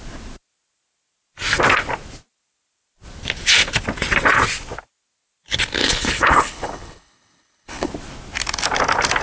Book Pack
The sounds of a large leatherbound book.
Actions:
1. Picking up
2. Flipping page one by one
3. Flipping through multiple pages
4. Closing the book
book, closing, page, pick, turn